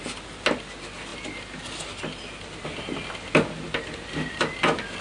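A handful of small clicks and taps from a metal linkage rod and its plastic clip being handled and fitted inside a bare car door, most of them in the second half.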